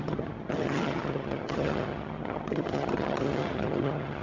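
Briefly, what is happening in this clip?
Massed fireworks and firecrackers going off continuously, a dense barrage of overlapping bangs and crackles with no pause.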